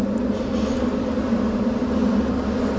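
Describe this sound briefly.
Steady engine drone with a low hum, slowly growing louder.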